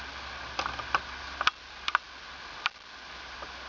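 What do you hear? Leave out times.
Bench handling noise.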